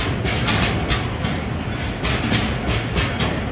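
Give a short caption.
Freight train of tank wagons rolling past with a steady low rumble, its wheels clacking again and again over the rail joints.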